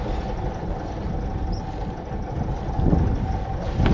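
Sailboat's inboard engine idling steadily, a low rumble with a faint steady hum above it.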